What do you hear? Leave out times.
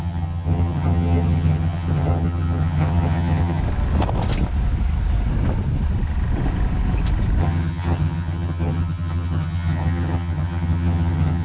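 Towboat's engine running steadily alongside, a constant low rumble mixed with wind and water, with a few short knocks.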